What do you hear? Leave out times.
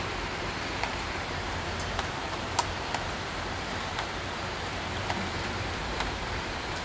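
Steady rain hiss with scattered sharp drop ticks, over a low steady hum.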